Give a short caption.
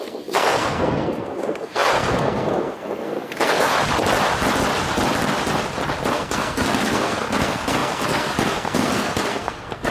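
A Keller firecracker chain going off.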